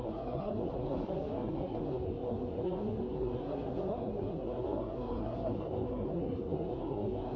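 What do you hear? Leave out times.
Steady, loud rush of wind buffeting the microphone of a hang glider's wing-mounted camera in flight.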